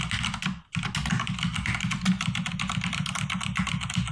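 Fast typing on a computer keyboard: a dense run of key clicks, broken by a brief pause about a second in.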